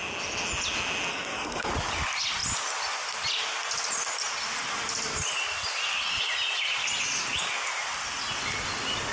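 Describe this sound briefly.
Bumblebee buzzing around flowers, with birds singing and chirping in the background and a few sharp clicks and rustles.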